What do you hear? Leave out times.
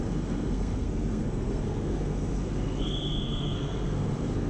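ETR 460 Frecciabianca electric train standing at the platform, its onboard equipment running with a loud, steady hum and whine.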